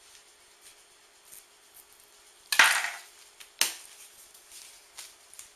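Cardboard tube of refrigerated crescent roll dough being forced open: a loud pop about three seconds in that fades over half a second, then a second sharp snap about a second later, with small knocks and rustles around them.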